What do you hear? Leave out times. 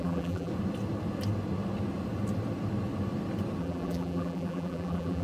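Steady hum of a parked vehicle left running, its engine idling and the air conditioning blowing, heard from inside the cab, with a few faint clicks.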